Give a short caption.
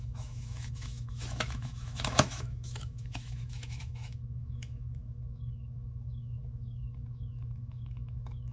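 Washi tape and paper handled on a journal page: soft rustles and a few short crackles and tears.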